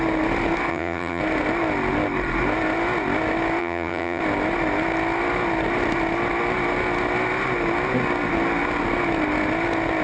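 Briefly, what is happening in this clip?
Sprint car's V8 engine at speed, heard from the onboard camera.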